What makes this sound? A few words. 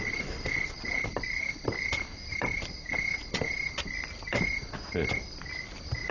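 insect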